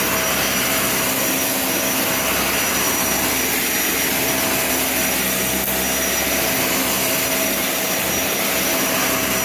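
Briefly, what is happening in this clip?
Dyson vacuum cleaner running steadily over carpet, a continuous motor sound with a steady high whine and a few faint ticks scattered through.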